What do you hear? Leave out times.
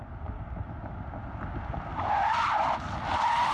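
Ford Explorer SUV braking hard with its ABS disabled.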